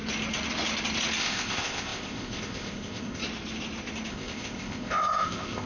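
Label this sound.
fence panel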